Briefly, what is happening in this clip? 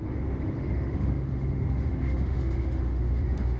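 Inside the cabin of a Volvo B12BLE diesel bus under way in traffic: the engine and road rumble run steadily, with a thin steady whine over them from the air-conditioning, which is noisy.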